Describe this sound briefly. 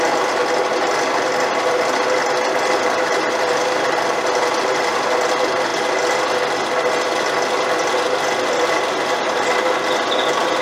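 Bench drill press running steadily while a large metal-cutting twist bit bores into a wooden block.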